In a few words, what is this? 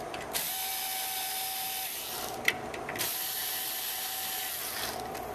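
electric screwdriver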